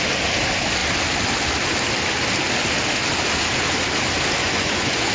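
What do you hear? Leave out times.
A mountain stream running, a steady, even rush of water.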